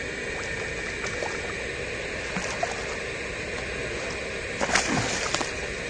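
A hooked fish splashing as it thrashes at the water's surface, with a brief burst of splashes about four and a half seconds in over a steady hiss.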